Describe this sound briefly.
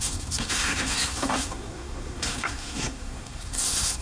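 Printed paper sheets rustling and sliding as a gloved hand turns a page, in three short bursts.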